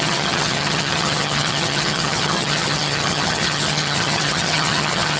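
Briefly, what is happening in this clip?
Vertical band sawmill running steadily as its band blade saws lengthwise through a log.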